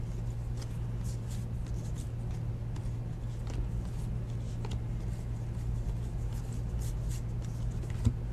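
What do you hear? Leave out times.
Baseball trading cards being flipped through by hand, with faint, scattered clicks and slides of card stock over a steady low hum.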